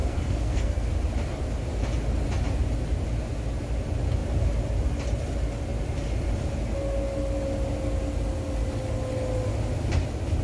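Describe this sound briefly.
Volvo B9TL double-decker bus heard from inside, running at speed.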